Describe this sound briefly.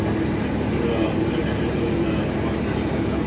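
Steady, dense hum of a ship's engine-room machinery, heard inside the engine control room, with no change in level.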